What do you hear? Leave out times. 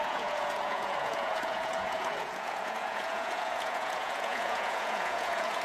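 Large arena crowd applauding and cheering, steady throughout.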